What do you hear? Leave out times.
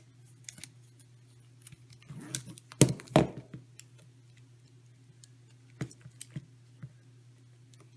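Small clicks and taps of screws, nylock nuts and carbon-fibre quadcopter arms and plates being handled and fitted together.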